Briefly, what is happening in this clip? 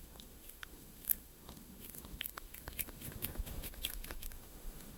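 Close-miked ASMR mouth sounds made into a furry microphone cover.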